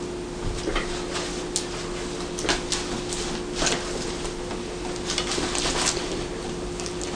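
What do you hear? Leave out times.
A wirehaired dachshund chewing and mouthing a plush toy cow, making soft, irregular clicks and rustles. A faint steady hum runs underneath.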